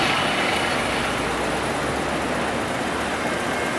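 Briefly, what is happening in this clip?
Road traffic at a level crossing: cars and scooters starting across as the barriers lift.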